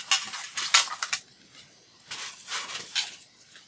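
Paper journal pages being handled and shuffled: a quick run of crisp rustles and light taps in the first second and a half, then a few softer rustles around the three-second mark.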